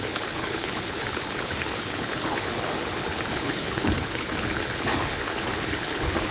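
Cake donuts deep-frying in shallow oil in a stainless steel frying pan: a faint, steady sizzle dotted with many small crackles and pops from the oil bubbling around the dough.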